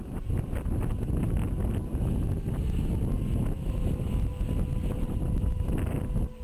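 A steam locomotive hauling a train of coaches slowly past at close range, heavily buffeted by wind on the microphone.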